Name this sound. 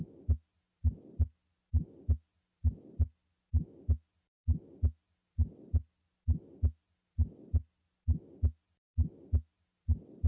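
heartbeat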